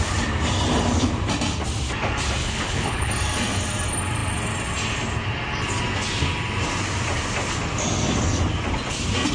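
Electric lathes running in a machine shop while turning brass parts: a steady motor hum with hiss and scattered metallic clanks and rattles.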